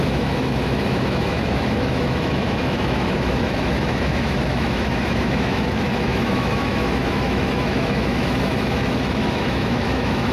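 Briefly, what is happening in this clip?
CC 300 diesel-hydraulic locomotive's engine running with a steady hum as the locomotive rolls slowly past.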